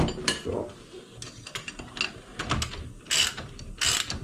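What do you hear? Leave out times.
Ratchet wrench clicking in short bursts as it turns the top cap onto a pitbike fork leg.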